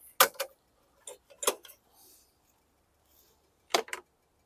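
Footsteps of shoes on a concrete driveway: a handful of faint, sharp taps, several in quick pairs, as a person walks around a walk-behind lawn mower.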